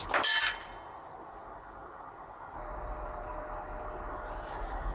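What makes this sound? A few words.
coil gun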